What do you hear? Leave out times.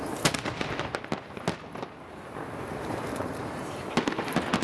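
Aerial firework shells bursting in a rapid, irregular string of sharp bangs, with a continuous rumble of echoing reports between them.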